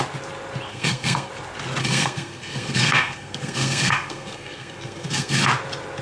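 Kitchen knife cutting peeled apples on a plastic cutting board: a series of irregular cuts, each a short crisp crunch and tap of the blade on the board, the sharpest about two and a half and three and a half seconds in.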